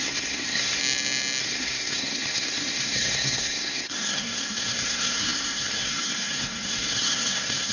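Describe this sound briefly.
AC TIG welding arc from an Everlast welder on aluminium, giving a steady electric buzz.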